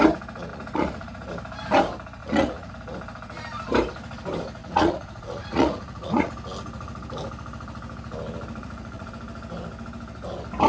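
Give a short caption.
Young piglet squealing in short, loud cries again and again while it is held upside down by its hind legs and castrated.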